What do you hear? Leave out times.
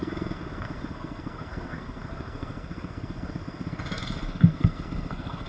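Small pit bike engine running steadily on a trail ride.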